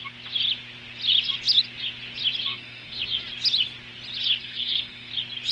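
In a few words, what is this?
osprey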